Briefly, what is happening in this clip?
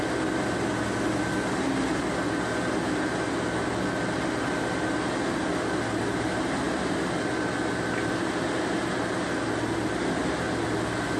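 Colmar T2400 road-rail excavator's diesel engine running steadily while its hydraulics move the boom and attachment. A faint whine comes and goes over the engine.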